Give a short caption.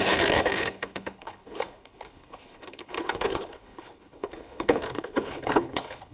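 Handling noise: irregular knocks, rubs and clicks as a plastic sewing machine and its black power-cord plug are moved and turned about by hand.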